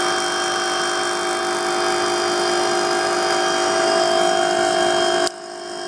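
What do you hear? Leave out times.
E-Max brushless outrunner motor spinning a magnet rotor behind a copper plate, giving a steady electric whine of several fixed tones.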